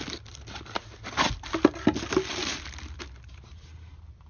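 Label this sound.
plastic bag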